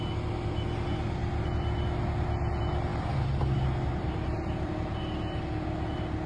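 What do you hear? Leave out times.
Diesel engines of Bomag single-drum road rollers running steadily.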